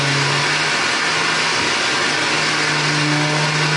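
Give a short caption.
Electric sander running with a stainless-steel wet-and-dry vacuum drawing off the dust, a steady rushing whoosh throughout. Over it, a low hum drops out and returns several times.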